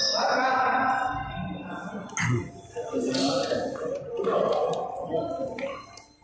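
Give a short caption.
Frontón ball being struck by hand and smacking off the concrete front wall again and again during a rally, the sharp hits ringing in the large court hall.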